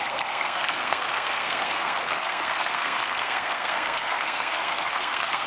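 Audience applauding steadily in a dense clatter of many hands clapping.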